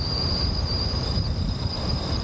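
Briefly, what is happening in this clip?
Car driving along with wind and road rumble on the roof-mounted camera's microphone, a steady low noise, and a thin, steady high-pitched whistle over it.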